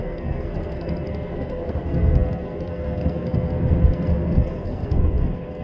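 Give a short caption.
Cabin noise of a vehicle travelling at expressway speed: a steady rumble of tyres on the road with a faint steady hum, the low rumble swelling a few times.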